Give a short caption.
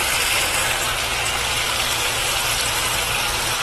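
Chicken drumsticks sizzling faintly and steadily on a charcoal kamado grill's grate, over a low steady hum.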